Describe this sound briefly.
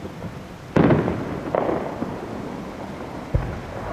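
Aerial fireworks shells bursting: several sudden booms.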